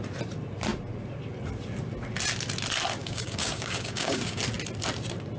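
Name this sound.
card pack wrapper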